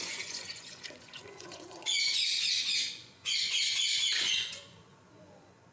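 Thin kadhi being stirred with a spoon in an aluminium pot, liquid sloshing and spoon clicks. Two loud high-pitched chattering bursts about one and a half and three and a half seconds in, each lasting about a second.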